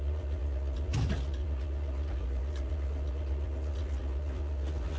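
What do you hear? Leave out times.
Steady low machine hum with a few short knocks and clicks from handling the work.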